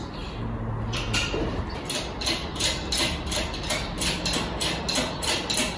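Hand pump of a hydraulic engine hoist being worked to lift an engine: a quick, even run of clicks, about three or four a second, starting about a second in.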